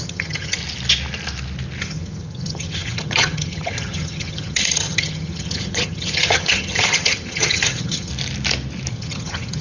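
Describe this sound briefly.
Hands kneading and squeezing slime packed with foam beads and plastic beads: irregular crackling, squishing and popping in clusters, some pops sharp and loud, over a faint low hum.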